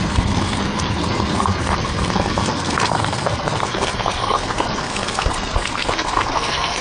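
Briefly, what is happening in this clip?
Steady bubbling, running water with many small splashes and drips.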